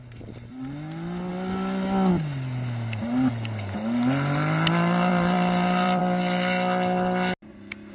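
Side-by-side rally buggy's engine accelerating hard: revs climb, drop briefly about two seconds in with a quick blip, then climb again and hold high and steady. The sound cuts off suddenly near the end, replaced by a quieter engine.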